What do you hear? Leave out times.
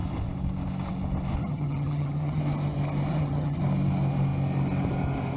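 A 50 hp outboard motor driving a 13 ft aluminium boat at speed.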